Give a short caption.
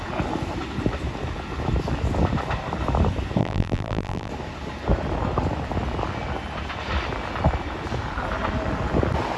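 A JR Central 313-series electric train pulls out of the platform.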